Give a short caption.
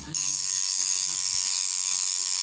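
Electric tattoo machine buzzing steadily as the needle works ink into the skin.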